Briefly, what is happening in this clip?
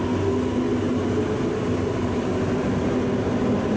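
Madrid Metro train running through an underground station: a steady rumble of wheels on rail.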